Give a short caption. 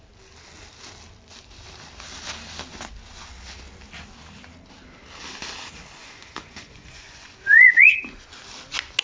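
A plastic bag rustling and crinkling in bursts as cats bat at it and pull it about.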